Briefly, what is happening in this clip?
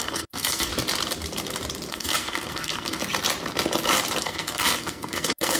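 Plastic wrapper of a Donruss football card pack crinkling and tearing as it is opened, along with trading cards handled in the hands.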